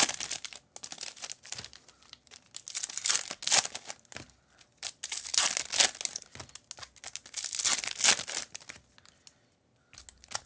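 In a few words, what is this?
foil wrapper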